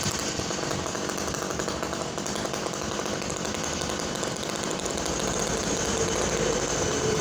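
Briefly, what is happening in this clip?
Chainsaw running steadily, cutting through the limbs of a mango tree.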